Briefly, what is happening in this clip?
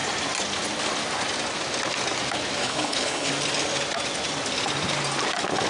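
Ponies pulling driving carts over the arena footing: faint, irregular clicks and ticks of hooves and cart wheels against a quiet outdoor background.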